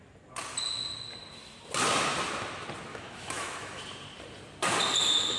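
Badminton rally: rackets striking the shuttlecock with about six sharp cracks, one to one and a half seconds apart, each echoing in the hall, a couple of them followed by a brief high ringing tone.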